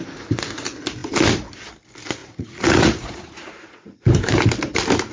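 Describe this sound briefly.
A hammer knocking apart a camper's thin wooden wall paneling: repeated irregular blows, cracking and breaking wood, with short pauses between flurries of strikes.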